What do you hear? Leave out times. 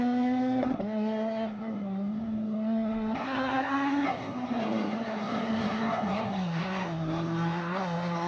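Hatchback slalom race car engines at high revs. The pitch climbs and drops again and again as the cars accelerate, lift off and brake through the cone chicanes.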